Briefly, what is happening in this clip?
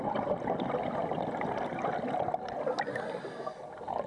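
Scuba breathing underwater.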